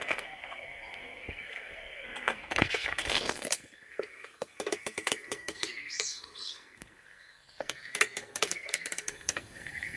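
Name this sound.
clicks and birds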